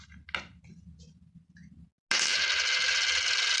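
A silver five pence coin flicked into the air with a short ringing ping about half a second in. Near the middle it lands on a hard surface and rattles loudly as it spins for about a second and a half, then stops abruptly.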